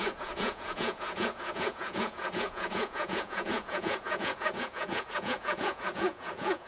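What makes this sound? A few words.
hand saw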